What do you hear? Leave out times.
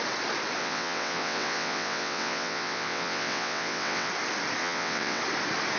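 Steady, unbroken rush of flowing water, like water pouring through a lock's valves or over a weir, holding the same level throughout.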